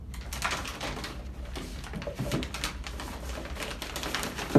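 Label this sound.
plastic bag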